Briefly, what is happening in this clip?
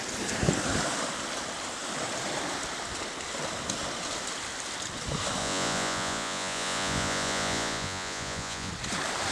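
Small waves breaking and washing up onto a sandy shore.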